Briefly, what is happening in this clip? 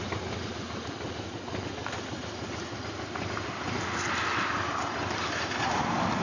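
Motorcycle engines running at idle, a steady low rumble.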